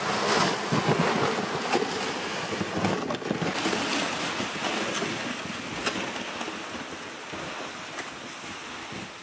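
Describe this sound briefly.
A plastic sled loaded with firewood logs dragged on a rope over snow, a continuous scraping hiss, with footsteps crunching in the snow.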